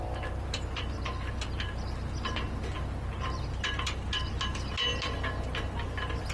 Av. des Pêcheurs, La Teste-de-Buch, France - Haubans joués par les vents dans le port
C'est un matin, il fait beau et un léger vent marin fait bouger les haubans d'un voilier. Je pars à sa rencontre et l'enregistre m'étonnant de donner une intention à ces vents qui joueraient du hauban de ce voilier. Cet enregistrement a été réalisé dans le cadre du projet "Amusa Boca" pour l'observatoire "Les nouveaux terriens".
Enregistreur : zoomH6 et built-in XY microphone
France métropolitaine, France, 9 March